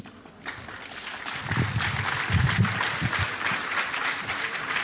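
Audience applauding, starting about a second in, swelling and then fading near the end, with a few dull low thumps in the middle.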